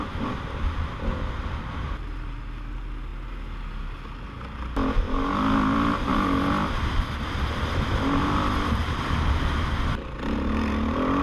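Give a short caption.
Off-road motorcycle engine heard close from a helmet camera, revving hard and easing off again and again as the rider accelerates, shifts and slows for turns on a dirt track.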